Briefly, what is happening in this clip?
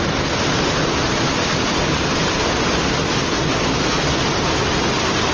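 Waterfall: a steady, heavy rush of falling water.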